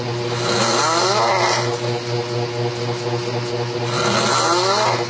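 A sleeping young man snoring with his mouth open: two long snores about three and a half seconds apart, each rising in pitch, over a steady low hum.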